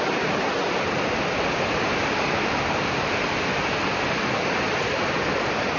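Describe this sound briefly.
Heavy rain pouring down: a steady, loud rush that does not let up.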